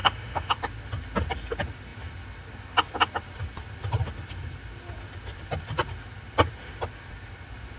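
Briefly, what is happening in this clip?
Computer keyboard typing: short irregular runs of faint key clicks over a steady low hum.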